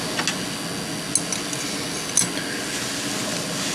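Three light metallic clicks as a copper wire stirrer is picked up and set into a copper calorimeter, the third, about two and a half seconds in, the loudest.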